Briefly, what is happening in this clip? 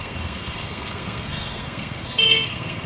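Steady running of an engine-driven HTP sprayer with the hiss of its spray gun jetting water.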